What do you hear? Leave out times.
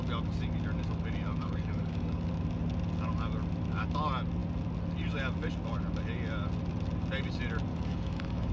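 Vehicle engine and road noise heard inside the cabin while driving.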